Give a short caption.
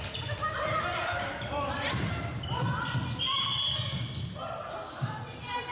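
Floorball play in an echoing sports hall: players' voices calling across the court over thuds of feet and ball on the floor.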